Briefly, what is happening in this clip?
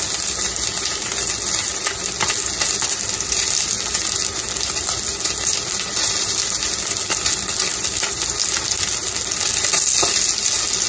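Salmon fillet frying in oil in a cast iron skillet: a steady sizzle with dense crackling spatter.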